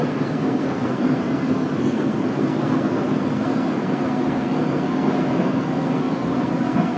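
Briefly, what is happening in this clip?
JR Kyushu 815 series electric multiple unit running, heard from inside the passenger car: a steady rumble of wheels on rail with a constant low hum.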